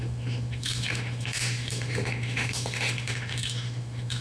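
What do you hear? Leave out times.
Close-miked shellfish eating: scattered sharp cracks and clicks of shell being broken open, with chewing, over a steady low hum.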